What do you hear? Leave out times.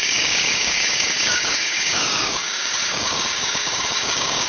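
Electric drill driving a 1½-inch (38 mm) hole saw into the metal baffle of a Yamaha Virago 1100's stock muffler, cutting the baffle out.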